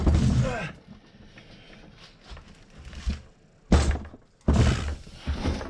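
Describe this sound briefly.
Heavy Dnepr MT-11 motorcycle engine block being hefted and set down on a wooden workbench.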